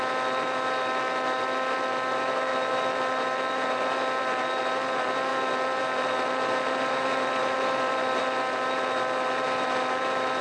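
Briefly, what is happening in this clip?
RC model plane's motor and propeller running at a steady cruise throttle, heard from the camera on board as a loud, even drone.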